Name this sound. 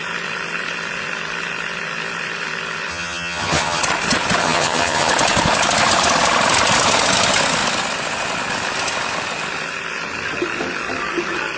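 motor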